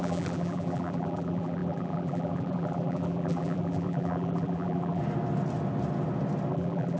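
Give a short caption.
Inside a bus cruising at motorway speed.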